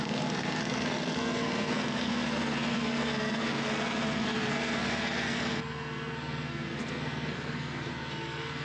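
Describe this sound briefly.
JCB 270T compact track loader's diesel engine running steadily.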